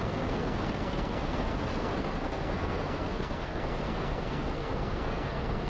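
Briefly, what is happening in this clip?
Triumph Speed Twin 1200's parallel-twin engine running steadily while the motorcycle is ridden, mixed with wind buffeting the microphone.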